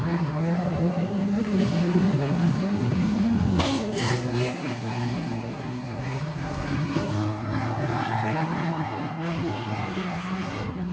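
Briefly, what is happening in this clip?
Banger racing cars' engines running and revving as they race past, the pitch sinking and climbing again as they lift off and accelerate, with tyres sliding on the shale.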